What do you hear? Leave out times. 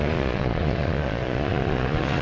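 Yamaha YZ250 two-stroke dirt bike engine running as it is ridden, its pitch rising and falling with the throttle.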